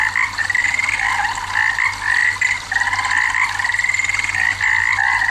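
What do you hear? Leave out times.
Chorus of common frogs croaking at spawning time.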